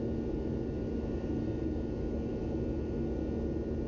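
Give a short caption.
Steady in-flight cabin noise of a Boeing 737-800 heard from a window seat: the even drone of its CFM56-7B turbofan engines mixed with rushing air, with a few steady hums running through it.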